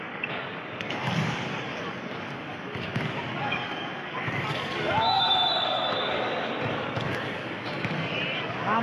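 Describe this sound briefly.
Indoor volleyball play in a large hall: the ball being struck and bouncing, sneakers squeaking on the court floor and players' voices calling, all echoing in the hall.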